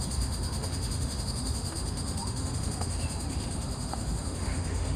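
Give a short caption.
Cicadas singing in the trees.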